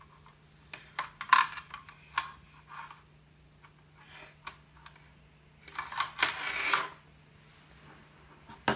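Clicks and clatter of a USB cable and its plug being handled on a wooden desk, in three short bouts: about a second in, about six seconds in, and just before the end.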